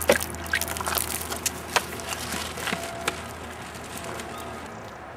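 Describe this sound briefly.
Water poured from a plastic bottle into a dog's mouth as it drinks, with a run of small splashes, drips and clicks.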